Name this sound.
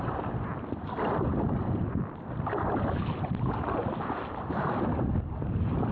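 wind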